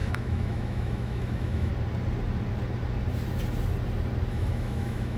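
Steady low rumble with a faint hiss, and one sharp click just after the start.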